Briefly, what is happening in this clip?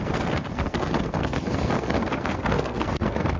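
Steady rush of wind on the microphone over the running noise of the Humsafar Express passenger train on the move, heard from on board.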